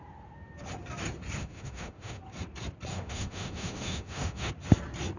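Dry bristle paintbrush scrubbed back and forth over rough-sawn wood, about four quick strokes a second starting about half a second in, brushing borer dust out of the wood's holes.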